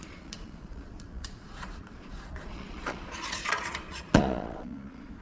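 Small metallic clinks and scrapes of a hand tool working the mounting bolts of a motorcycle exhaust as it is tightened in place, with one louder metal clank about four seconds in.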